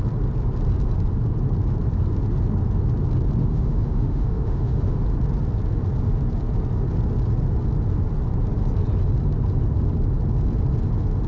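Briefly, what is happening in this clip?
Steady low rumble of a car being driven: engine and tyre noise.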